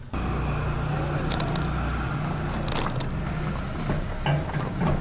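A motor vehicle engine running at a steady speed, starting abruptly about half a second in, with a few scattered knocks.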